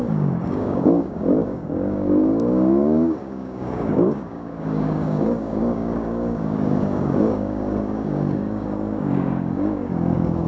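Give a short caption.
Dirt bike engine on a trail ride, revving up and down over and over as the throttle is worked and gears change.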